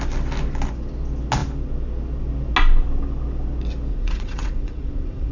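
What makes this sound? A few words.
Go stone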